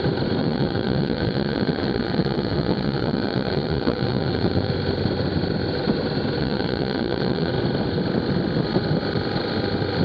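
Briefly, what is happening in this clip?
A vehicle's engine running steadily under way, mixed with wind and road noise.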